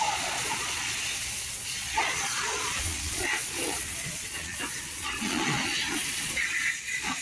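Steady hissing noise of a spray, with no clear engine or voice.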